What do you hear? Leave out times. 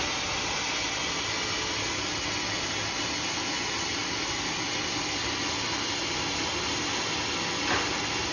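Homemade band sawmill running, its blade cutting an old coconut palm (glugu) log with a steady sawing noise.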